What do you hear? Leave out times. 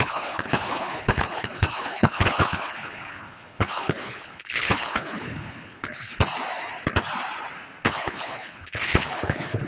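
Aerial fireworks launched in quick succession: sharp bangs of shells bursting, with crackling after them.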